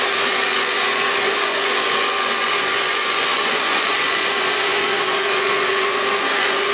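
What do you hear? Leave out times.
Handheld hair dryer running steadily as it blows on wet hair, a rush of air with a constant hum.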